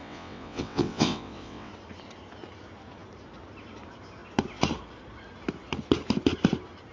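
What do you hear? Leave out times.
Fists striking a stack of car tyres used as a punching bag.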